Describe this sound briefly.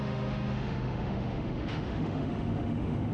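A dirt modified's 358-cubic-inch small-block V8 running at racing speed, heard from inside the cockpit.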